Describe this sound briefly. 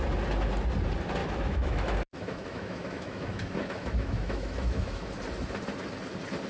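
Heavy rain pouring down steadily.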